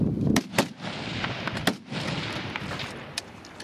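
Hunting rifle shots on an open range. Two sharp cracks come close together under half a second in, and a third comes about one and a half seconds in. Fainter cracks follow later.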